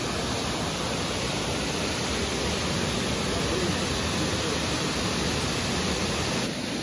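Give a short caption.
Crystal Cascade waterfall.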